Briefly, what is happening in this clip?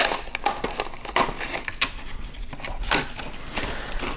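Packaging being handled by hand, rustling and crinkling, with several sharp clicks and taps at irregular moments.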